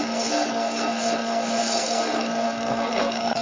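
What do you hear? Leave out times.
Wood lathe spinning a turned piece.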